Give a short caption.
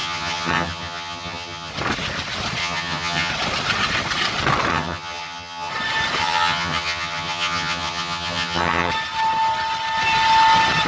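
Passenger train running at speed, heard from an open coach doorway: rushing air and wheels clattering over the rails.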